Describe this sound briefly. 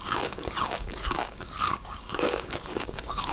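Close-miked biting and chewing of hard, chalky grey lumps: repeated sharp crunches and crackles as the pieces break in the mouth.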